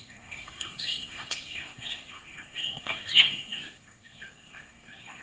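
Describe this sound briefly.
Budgerigar chirping quietly: a steady stream of short chirps, clicks and warbled notes, with a few louder, sharper clicks here and there.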